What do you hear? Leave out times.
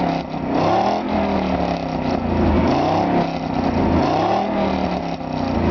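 1985 Audi 100 C3's 2.2-litre inline five-cylinder engine heard at the tailpipe, revved in about five quick blips that each rise and fall back.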